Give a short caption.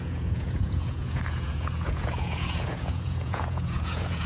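A motor running steadily with a low, even hum.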